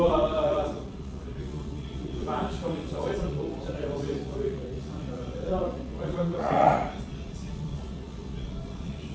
graz iv. - gasthaus k. gartner
gasthaus k. gartner
26 November 2009, ~20:00